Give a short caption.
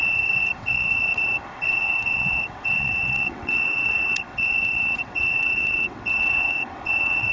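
Male Italian tree cricket (Oecanthus pellucens) singing.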